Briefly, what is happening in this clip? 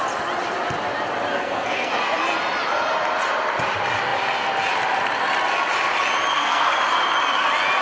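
Wheelchair basketball game: a crowd of spectators shouting and cheering without a break.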